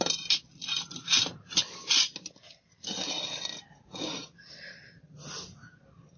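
Brass sword-guard pieces clinking and knocking against a steel blade and tang as they are handled and fitted. A quick run of sharp clinks comes first, the loudest about two seconds in, then a short scrape and a few lighter knocks.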